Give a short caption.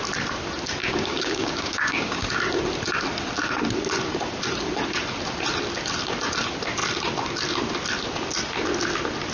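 Kai Ken dog chewing a Dentalife dental chew stick: irregular wet crunching and clicking of teeth on the chew.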